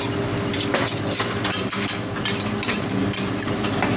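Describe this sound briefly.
Dosa and its vegetable-paneer masala filling sizzling on a flat steel griddle while a metal spatula chops, spreads and scrapes the filling over it. Sharp clicks and scrapes of the metal blade on the hotplate come at irregular intervals over a steady sizzle.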